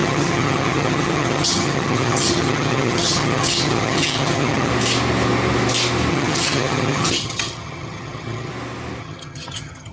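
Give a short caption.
Steady low machine hum of a fan or appliance running.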